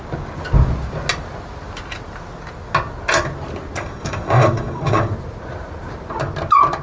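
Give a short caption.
Wheel bolts being threaded into the hub and snugged with a wrench: scattered metal clicks and taps.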